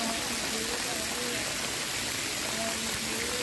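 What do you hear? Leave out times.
Water pouring and splashing from an overhead splash-pad shower fountain onto the wet floor: a steady, even hiss of falling spray, with faint voices in the background.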